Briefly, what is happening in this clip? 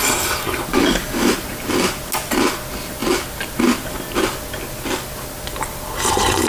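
Chewing and crunching of Oreo O's cereal in milk.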